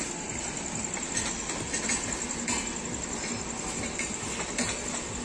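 Passenger train coaches running through a station without stopping: a steady rumble with scattered sharp clicks from the wheels on the rails.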